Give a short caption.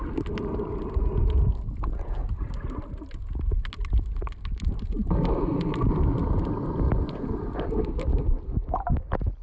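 Water gurgling and sloshing around a phone held underwater, with many scattered clicks and pops.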